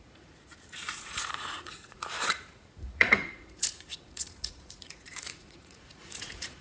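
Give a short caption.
Plastic craft jars of foam and pearl beads being handled and emptied by hand.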